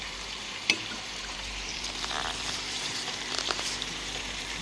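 Cooking oil bubbling and sizzling gently in a pan on low heat, with a sharp click about a second in and a few fainter clicks later.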